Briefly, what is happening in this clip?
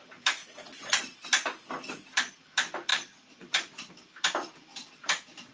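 Steam-bending form being clamped up.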